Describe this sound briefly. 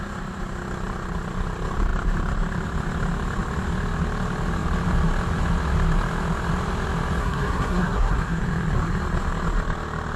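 Go-kart engine heard from onboard, running continuously as the kart laps.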